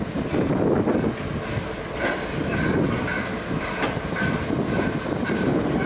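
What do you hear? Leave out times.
Peppercorn A1 class 4-6-2 steam locomotive 60163 Tornado moving slowly along the rails, a steady low rumble.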